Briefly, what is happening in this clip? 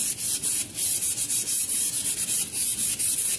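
Microfibre dish cloth with cleaning paste scrubbing the grimy metal rim of a frying-pan lid.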